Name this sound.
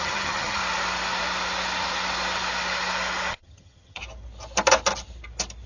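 screwdriver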